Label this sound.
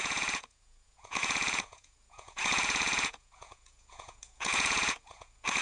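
airsoft gun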